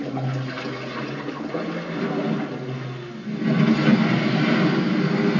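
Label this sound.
water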